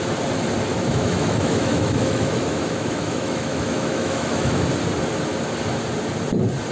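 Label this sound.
metal clinks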